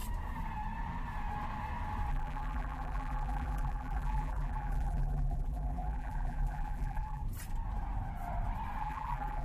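Winter tyres squealing through a long drift slide on a BMW E46 323Ci, heard from inside the cabin, with the car's straight-six engine running underneath. The wavering squeal breaks off briefly about seven and a half seconds in and stops at the very end.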